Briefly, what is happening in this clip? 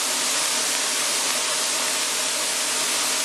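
Inside the cabin of an AeroTrek A240 light sport aircraft in flight: the engine and propeller run steadily, with a few low steady tones, under a loud hiss of airflow.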